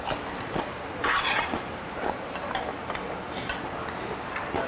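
Metal chopsticks and utensils clicking against dishes and bowls in scattered light clicks, with a longer noisy burst about a second in.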